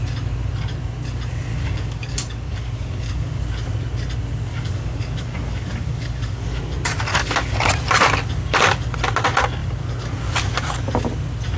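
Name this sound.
clock parts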